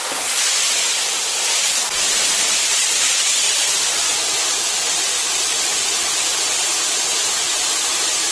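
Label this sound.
truck engine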